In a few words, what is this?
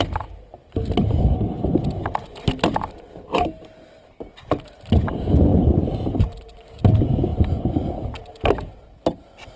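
scooter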